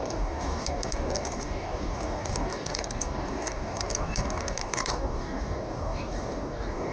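A few sharp clicks as a fishing lure's hooks are worked loose from a northern pike's mouth, a pair about a second in and more around four and a half seconds in, over a steady low background rumble.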